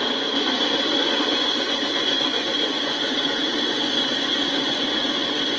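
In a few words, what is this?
freight train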